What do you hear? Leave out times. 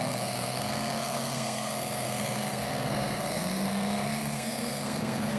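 Lifted pickup truck's engine running hard and revving as it churns through deep mud.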